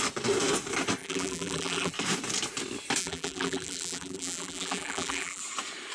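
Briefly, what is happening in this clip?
Close rubbing, scuffing and light clicks of hands handling things around the shifter and camera.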